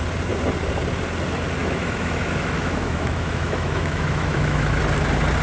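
Diesel engine of a heavy flatbed truck loaded with steel bars pulling slowly up a muddy slope, a steady low hum that grows louder over the last couple of seconds as the truck comes closer.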